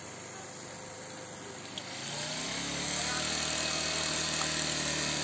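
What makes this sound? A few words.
engine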